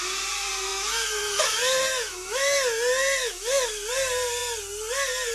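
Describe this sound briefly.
ITSY FPV drone's motors and ducted propellers spinning up and hovering: a loud, high whine that rises as it lifts off.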